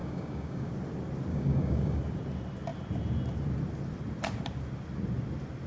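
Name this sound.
device handling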